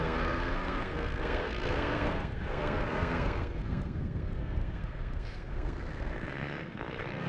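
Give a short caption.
Dirt bike engine revving up and easing off again and again while riding.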